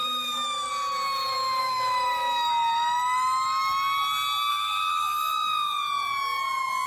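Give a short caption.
Several fire engine sirens sounding at once, overlapping slow rising and falling wails with fast yelping sweeps.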